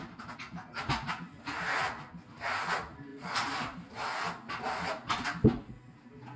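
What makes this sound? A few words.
trowel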